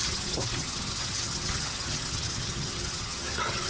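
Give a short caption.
Tomato sauce sizzling and simmering in a cast iron Dutch oven over a campfire, the sizzle swelling and fading in waves. A spoon stirs it, scraping and clicking against the pot now and then.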